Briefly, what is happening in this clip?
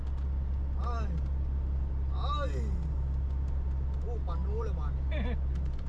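Car cruising at highway speed, heard from inside the cabin: a steady low road and engine rumble.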